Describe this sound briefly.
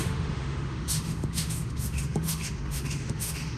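Hands and small repair tools handling an OPPO A76 smartphone during a screen replacement: a run of quick clicks and scraping.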